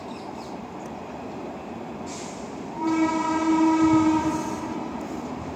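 Train horn sounding one blast of about two seconds, starting halfway through, over steady background noise.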